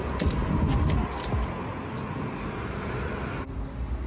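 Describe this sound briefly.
Refuelling a Ford Transit Connect cargo van at a gas pump.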